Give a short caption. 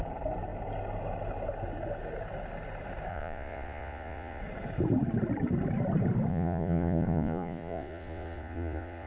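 Scuba diver breathing through a regulator underwater.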